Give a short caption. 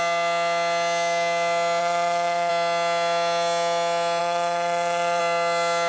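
Federal Signal SD-10A outdoor warning siren sounding loudly during a test, holding a steady, unchanging pitch.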